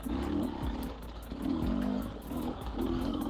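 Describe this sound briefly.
Dirt bike engine being ridden hard on a rough trail.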